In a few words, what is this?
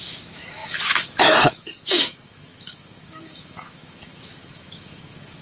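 insect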